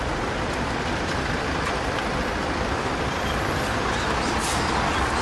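Steady road traffic passing close by, a low rumble growing somewhat louder near the end.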